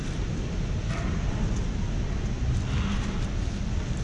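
Steady low rumble and murmur of a large exhibition hall, with faint distant voices about a second in and again near three seconds, and a few small clicks.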